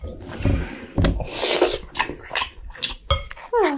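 Wet mixing and scraping of rice with soy-marinated crab innards in a glass bowl, with sharp clicks of a wooden spoon against the glass; a short falling tone near the end.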